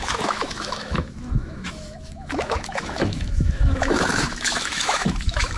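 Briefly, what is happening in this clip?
A small hooked barramundi splashing and thrashing at the water's surface as it is played to the boat, in uneven bursts.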